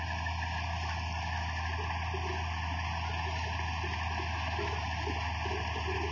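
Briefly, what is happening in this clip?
Combine harvester running steadily while cutting wheat: a constant engine and threshing drone with irregular clattering through it, which the owner puts down to a loose feeder house chain.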